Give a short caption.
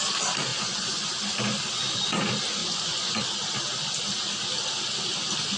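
Palm-fruit fritters (taler bora) deep-frying in hot oil in a metal wok, a steady sizzle throughout. Over it come occasional clinks and scrapes of a metal spatula and a wire strainer against the pan.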